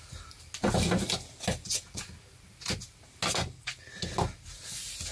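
Hands handling pine strips carrying double-sided tape on a tabletop: a series of short scrapes and taps, about half a dozen over a few seconds, as the taped strips are trimmed, shifted and pressed down.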